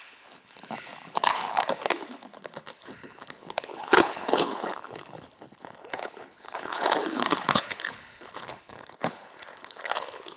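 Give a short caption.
Clear paint protection film being peeled by hand off a painted truck hood and bunched up, crackling and crinkling unevenly with sharp snaps.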